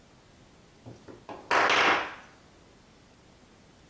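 Two sharp clacks of a hard object, about a quarter second apart, a little under two seconds in, each with a short ringing tail.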